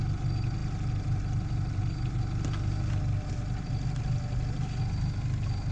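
Boat engine running at a steady speed, a loud even drone.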